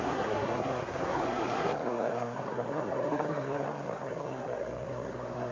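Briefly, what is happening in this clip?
Outboard engines of a center-console police boat running at speed, a steady drone, with the rush of water from its hull and wake.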